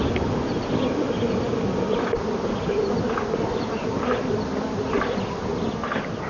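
Bees buzzing, a faint steady hum, with one sharp click about two seconds in.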